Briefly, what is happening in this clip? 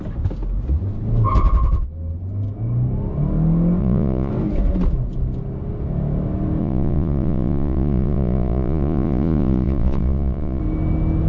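Toyota Corolla 1.6 Valvematic four-cylinder petrol engine heard from inside the cabin at full-throttle acceleration.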